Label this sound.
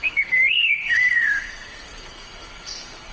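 songbird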